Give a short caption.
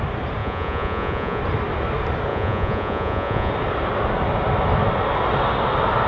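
Airbus A320neo's Pratt & Whitney PW1100G geared turbofan engines running up for takeoff.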